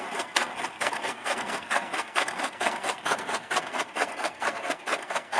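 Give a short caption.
Electric chaff cutter chopping green fodder grass: the motor runs steadily while the blades cut the fed stalks in a rapid, even chatter of cuts.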